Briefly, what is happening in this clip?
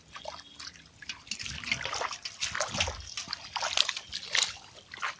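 Bare feet splashing and squelching through shallow water over mud, in irregular steps with small sloshes and drips.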